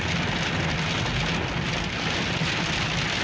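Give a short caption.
Heavy rain pouring down on a car's roof and windshield, heard from inside the moving car, with the steady low hum of the engine and tyres underneath.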